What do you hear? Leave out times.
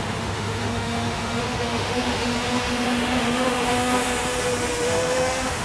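Quadcopter drone's propellers humming with a steady buzz as it descends overhead.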